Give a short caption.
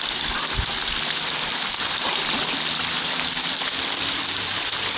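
Steady rain falling on a lake surface: a continuous hiss with many small drop patters.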